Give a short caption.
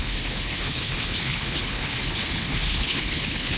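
A spoon stirring thick sauce in a ceramic bowl.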